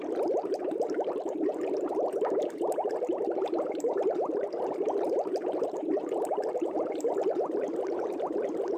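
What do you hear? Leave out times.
Aquarium air bubbles rising through water: a steady, dense bubbling that never lets up, mostly low and full in tone.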